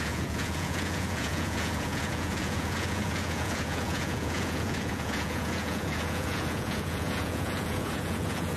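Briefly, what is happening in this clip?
1983 New Holland combine harvester with a Fiat diesel engine running while harvesting wheat.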